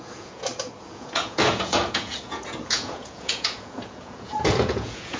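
Clicks and knocks of a Greystone RV range's oven door being opened and handled, with heavier thumps about one and a half seconds in and again a little before the end.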